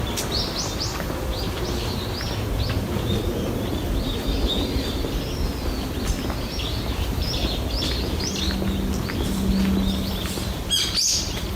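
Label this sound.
bird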